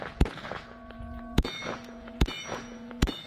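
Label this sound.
pistol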